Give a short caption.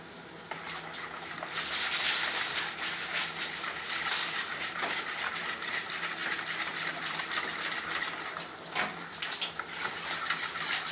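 A bowl of liquid masala sauce (yogurt, oil, lemon juice and spice pastes) being mixed vigorously, a steady wet churning and swishing.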